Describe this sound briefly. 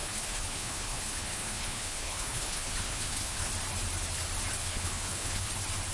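Steady rain falling, an even hiss with scattered tiny ticks of single drops.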